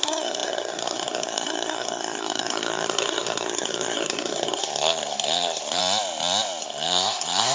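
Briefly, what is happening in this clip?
Two-stroke New West 588 chainsaw cutting into a teak trunk at full throttle.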